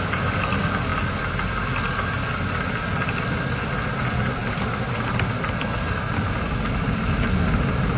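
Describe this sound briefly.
Diesel shunter engine running steadily at low revs, a Class 08-type shunting locomotive ticking over as it moves off.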